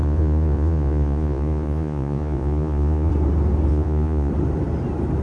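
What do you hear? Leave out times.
Cabin noise of an Airbus A320 in flight: a steady rush of airflow and engine drone.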